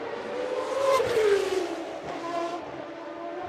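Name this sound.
car engine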